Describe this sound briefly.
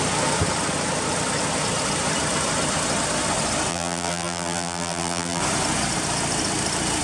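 Mitsubishi Lancer Evolution IV's turbocharged 4G63 2.0-litre inline-four idling steadily.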